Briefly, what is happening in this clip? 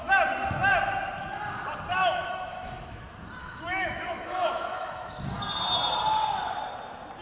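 Basketball bouncing on a hardwood gym floor, with players' and spectators' voices echoing in the gym.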